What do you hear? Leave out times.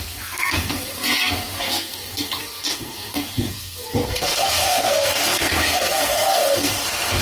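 A dove cooing.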